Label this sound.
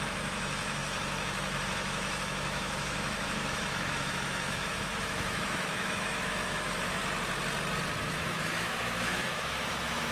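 tractor engine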